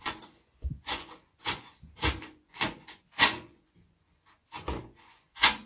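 A sheet-metal computer case knocking and clattering as it is handled and its wiring pulled out: about nine sharp knocks at uneven intervals, some with a short metallic ring.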